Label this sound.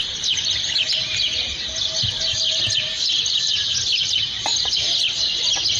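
hand mixer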